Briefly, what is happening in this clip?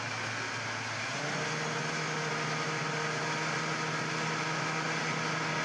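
Electric blender motor running continuously while mixing a shake, a steady hum that shifts in pitch a few times.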